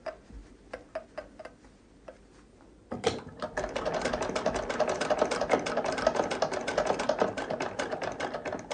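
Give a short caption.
Hand-operated sewing machine stitching in two short runs.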